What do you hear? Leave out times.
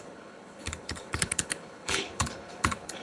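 Typing on a computer keyboard: a few scattered keystrokes.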